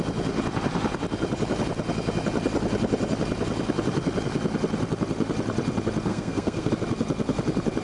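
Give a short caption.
Search-and-rescue helicopter hovering close overhead: loud, steady rotor chop and engine noise.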